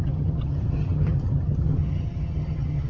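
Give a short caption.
Passenger train running along the rails, heard from inside the carriage as a steady low rumble.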